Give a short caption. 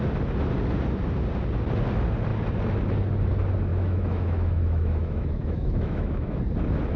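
Honda-engined off-road buggy pulling away and accelerating.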